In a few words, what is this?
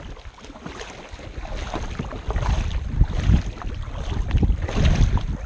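kayak paddle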